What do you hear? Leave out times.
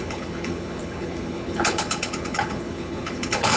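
Metal kitchen tongs clicking and scraping against a plate and a metal muffin tin as shredded chicken is moved into the cups: scattered light clicks, some in quick little clusters, over a faint steady hum.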